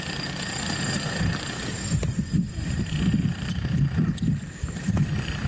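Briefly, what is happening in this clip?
Strong wind buffeting the microphone: a loud, continuous low rumble that swells and drops in gusts, with faint steady high tones behind it.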